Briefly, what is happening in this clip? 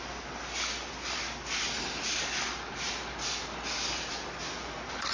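A spoon scraping and clicking against a bowl as bibimbap rice is mixed.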